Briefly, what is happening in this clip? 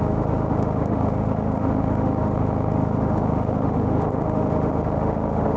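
Triumph Thunderbird's parallel-twin engine running under way.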